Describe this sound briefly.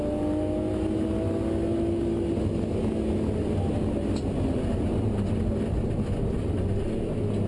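BMW E36 M3's straight-six engine under hard acceleration, heard from inside the caged cabin. Its pitch climbs steadily through each gear and falls back at the shifts and lifts, several times over.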